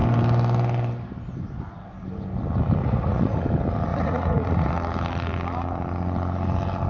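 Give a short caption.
Heavy truck passing on the highway, sounding its horn in long held blasts over its running diesel engine.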